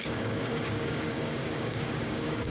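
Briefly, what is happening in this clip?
A trading-card pack's wrapper being torn open and crinkled by hand, with cards sliding against each other.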